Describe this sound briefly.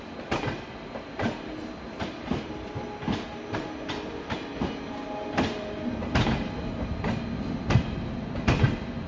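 Railjet passenger coaches rolling past.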